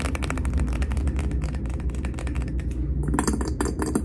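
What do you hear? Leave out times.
Fast fingernail tapping on a glass jar candle, a rapid run of light clicks.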